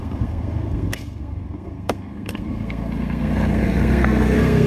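A motor vehicle's engine hum that grows steadily louder from about halfway through. Earlier, a few sharp clicks.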